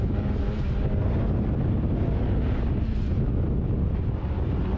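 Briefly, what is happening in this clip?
Mazda RX-8 with a turbocharged 2.3-litre Duratec four-cylinder, heard from inside the car during an autocross run. The engine note climbs and drops again and again as the car accelerates and slows between cones.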